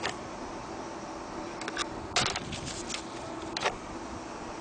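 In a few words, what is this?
sewing machine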